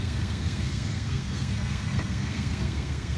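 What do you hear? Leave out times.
Union Pacific diesel locomotives hauling an oil tank train approach and pass, their engine drone growing louder, and the tank cars follow, rumbling and clattering on the rails.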